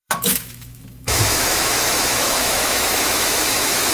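A sharp click as an old CRT television switches on, then about a second in a steady, loud hiss of TV static that cuts off abruptly near the end with another click.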